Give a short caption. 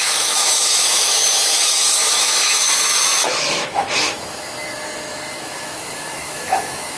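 Zund cutter's 1 kW router module going through its change to manual router mode.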